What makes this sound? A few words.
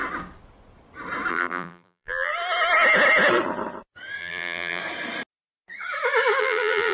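horse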